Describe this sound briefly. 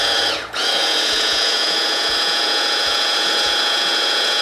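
KitchenAid hand blender running on its chopper attachment, puréeing a tofu, garlic and herb mixture into a cream. A few clicks as the motor unit is seated on the chopper lid.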